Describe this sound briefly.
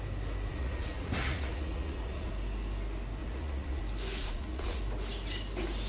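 Thin clear plastic face-shield visor and its packaging crackling and rustling as they are handled, in several short bursts, over a steady low hum.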